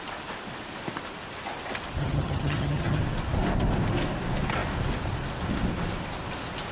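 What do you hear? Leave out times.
Steady rain falling.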